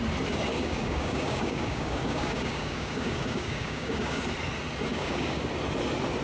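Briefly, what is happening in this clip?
Limited express electric train passing close by.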